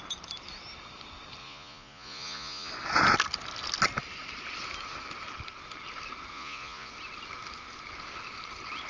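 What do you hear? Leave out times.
Small creek water running steadily.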